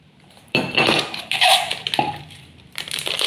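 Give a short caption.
Plastic snack packaging of a chocolate-dip biscuit cup crinkling and rustling as it is handled and unwrapped by hand.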